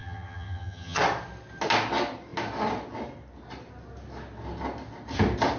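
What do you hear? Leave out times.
Kitchen knife slicing a red onion on a plastic cutting board.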